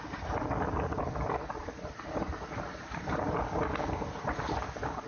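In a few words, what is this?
wind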